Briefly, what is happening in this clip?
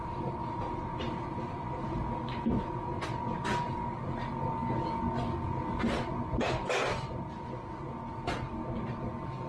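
Scattered knocks and clunks of wooden lengths and a chop saw being moved about by hand, over a faint steady hum.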